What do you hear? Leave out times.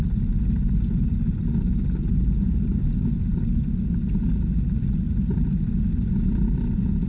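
Cessna 210's six-cylinder piston engine and propeller running at low power through the landing rollout and taxi.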